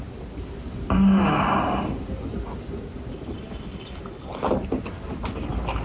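Fingers mixing cooked rice on a banana leaf: faint soft squishing with a few light clicks. About a second in comes a brief, louder pitched sound that fades over about a second.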